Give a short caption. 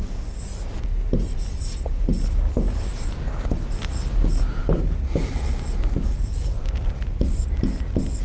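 Pen writing on an interactive whiteboard screen: a string of faint short strokes and taps as numbers and units are written into a table.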